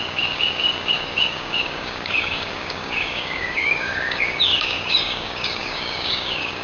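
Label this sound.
songbird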